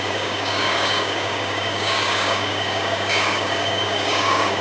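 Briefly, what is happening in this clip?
Wood lathe running with a steady low motor hum while a wide chisel cuts a spinning wooden spindle: a continuous scraping, rasping sound of the blade shaving the wood.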